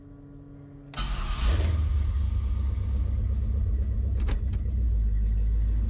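Chevrolet C10 pickup's engine being started: a steady whine as the key is turned, then about a second and a half in the engine catches with a brief rev and settles into a loud, steady idle. A single sharp click comes near the end.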